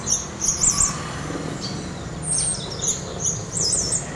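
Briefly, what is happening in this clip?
Orange-headed thrush singing: clusters of quick, very high chirps and trills with short pauses between them, over a steady low background rumble.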